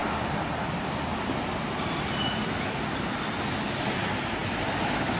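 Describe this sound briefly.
Road traffic on a busy multi-lane city street.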